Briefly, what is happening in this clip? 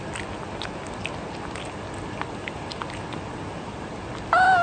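Cats eating dry kibble close by, with scattered crisp crunches throughout.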